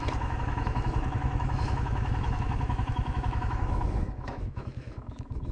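Motorcycle engine running at low revs with a fast, even low pulsing as the bike rolls slowly and pulls over. About four and a half seconds in, the higher whine drops away, leaving the engine ticking over with a few sharp clicks.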